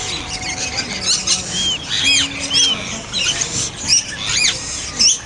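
Birds chirping busily: many quick, arched chirps, several a second, with a few steady low notes held beneath them near the start and about halfway through.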